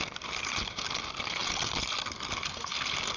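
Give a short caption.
Branches and dry twigs scraping and crackling against a body-worn camera as someone forces a way through thick scrub.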